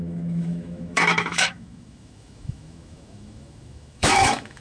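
Snow Wolf M24 spring airsoft sniper rifle firing a 0.90 g steel BB into an aluminium licence plate at close range: a sharp crack with a short metallic ring about four seconds in. About a second in come two quick, loud metallic clatters.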